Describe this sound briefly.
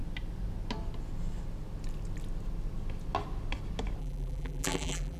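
A fork beating eggs in a plastic bowl.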